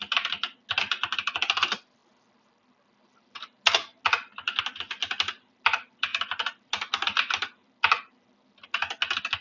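Computer keyboard typing in quick bursts of keystrokes, with a pause of about a second and a half roughly one and a half seconds in.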